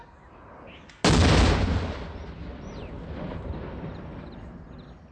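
A rocket launcher firing: one loud blast about a second in, followed by a long rolling echo that fades away over the next few seconds.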